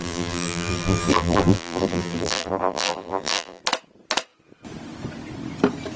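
Nail gun firing five times in quick succession, about half a second apart, driving nails through a square wooden cap into the top of a wooden post.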